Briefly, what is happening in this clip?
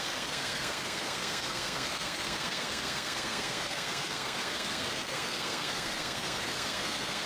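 Heavy rain falling steadily on foliage.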